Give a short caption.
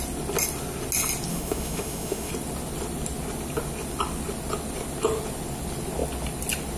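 Metal fork clinking and scraping against a glass plate in scattered sharp clicks.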